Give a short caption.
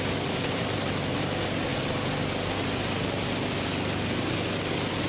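Tire recycling line machinery running: a steady, loud mechanical din with a few steady hums underneath.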